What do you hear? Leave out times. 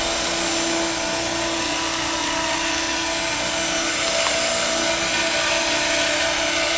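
Thunder Tiger Innovator MD 530 radio-controlled helicopter in flight: a steady whine of electric motor and rotors.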